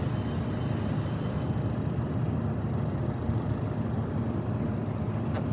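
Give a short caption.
City transit bus idling with a steady low engine rumble.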